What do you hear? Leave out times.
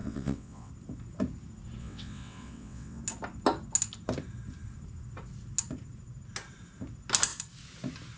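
Irregular metallic clicks, taps and knocks as the rebuilt carburetor bank of a 1975 Honda GL1000 Gold Wing is handled and worked into place on the engine, its linkage and fittings bumping on the metal around it. A steady low hum runs underneath.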